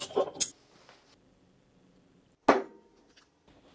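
A bottle opener prying the crown cap off a glass beer bottle: a quick cluster of metallic clicks and a brief hiss in the first moment. A single sharp clink with a short ring follows about two and a half seconds later.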